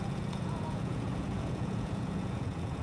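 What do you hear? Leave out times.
Motorcycle engine idling steadily, with a low, even hum while stopped at a red light.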